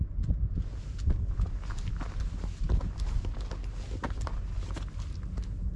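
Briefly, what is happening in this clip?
Footsteps crunching on a stony dirt path, an irregular run of short steps, over a steady low rumble.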